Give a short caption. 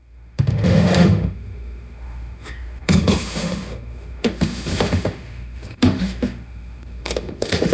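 Kitchen handling sounds.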